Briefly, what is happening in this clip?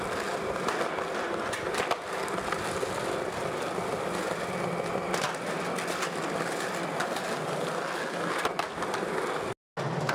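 Skateboard wheels rolling steadily on concrete, a continuous grinding rumble with sharp clicks now and then.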